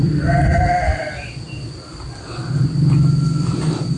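A faint animal call, heard once about half a second in, wavering in pitch. Under it runs a low hum that drops out briefly in the middle.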